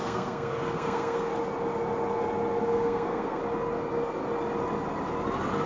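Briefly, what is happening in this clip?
Fire truck's diesel engine running, heard from inside the cab as the truck drives slowly and manoeuvres, its pitch rising and falling with engine speed.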